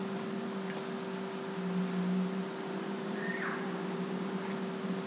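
Steady low electrical hum with a faint even hiss: background room tone with no distinct events.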